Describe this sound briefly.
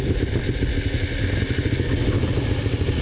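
Small air-cooled dirt bike's engine running under way at a fairly steady pace.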